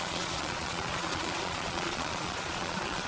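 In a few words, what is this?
running water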